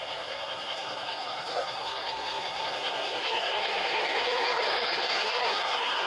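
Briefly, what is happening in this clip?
Three-rail O-gauge model trains running on track, with wheels rumbling and clattering.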